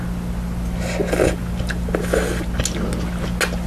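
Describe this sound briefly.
Close-miked eating of instant noodles: slurps of noodles and mouth sounds, broken up by scattered sharp clicks and knocks of a fork against the bowl, over a steady low hum.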